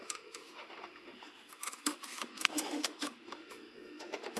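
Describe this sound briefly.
Screwdriver turning the action screws of a Krag 1898 rifle to take off the stock, with irregular small metallic clicks and taps as the screws turn and the rifle is handled. A faint steady hum runs underneath.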